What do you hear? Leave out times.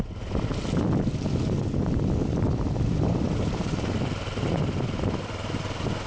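Motorcycle engine running while riding over a rough, rutted dirt road, with wind buffeting the microphone and bumps jolting through.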